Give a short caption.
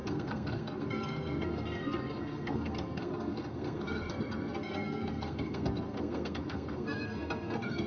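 Traditional water-powered stone flour mill running: the millstones grind with a low rumble under a steady, rapid rattling clatter.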